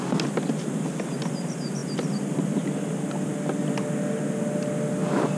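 A steady low drone, like a small motor running, with a sharp knock about half a second in and a few lighter ticks. A short run of faint high chirps sounds about two seconds in.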